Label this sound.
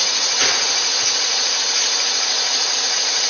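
window motor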